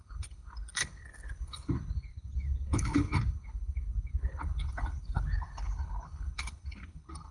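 Scattered light clicks and metal clinks as pipe fittings are handled and fitted onto a pipeline valve, with a few faint bird chirps.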